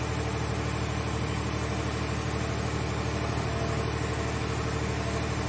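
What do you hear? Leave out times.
A mobile car baler's power unit and hydraulics run steadily while its grab arm swings a scrap car into the press box.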